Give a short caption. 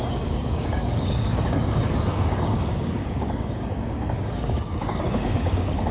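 CSX intermodal freight train's double-stack container cars rolling past close by: a loud, steady rumble of steel wheels on the rails, with a rapid clatter of wheels clicking over the rail joints.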